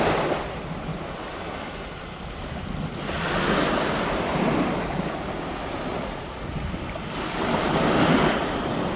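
Sea surf washing on the shore with wind on the microphone; the noise swells and eases three times.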